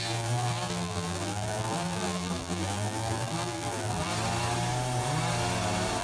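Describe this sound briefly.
Chainsaw running and cutting up a fallen tree, its engine revving up and down over and over.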